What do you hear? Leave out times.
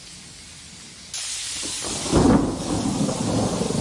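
Thunder rolling during a sleet storm (thundersleet).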